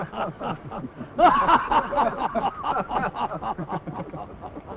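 Laughter: a long run of quick, repeated laughing bursts, loudest about a second in and dying away toward the end.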